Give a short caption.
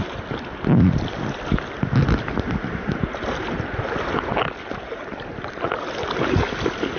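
River water splashing and sloshing irregularly as someone wades through the current, over a steady rush of moving water.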